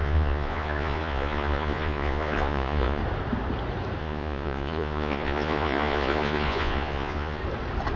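Small waves lapping and trickling among coral rocks and sand at the water's edge, a steady wash of water with a low rumble of wind on the microphone.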